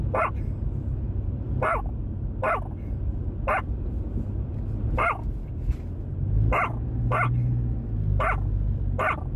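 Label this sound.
dog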